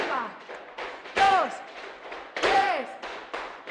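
Flamenco shoes stamping on a wooden floor in a zapateado: heavy stamps in an even rhythm, about one every 1.3 seconds, each landing together with a called-out count.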